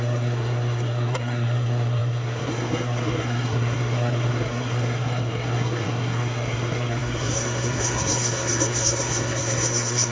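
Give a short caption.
Metal lathe running steadily while a carbide insert turns down a 360 free-machining brass part, with a steady low motor hum.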